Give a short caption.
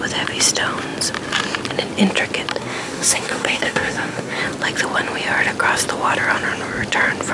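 A person whispering, reading a book passage aloud in a slow, even voice, with small sharp clicks scattered through it.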